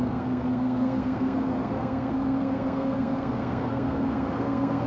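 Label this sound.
electric locomotive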